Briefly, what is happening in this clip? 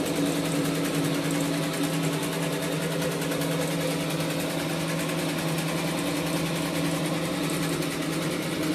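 Two-head, 12-needle computerized embroidery machine running, both heads stitching lettering onto shirts: a steady, rapid stitching rhythm over a steady motor hum.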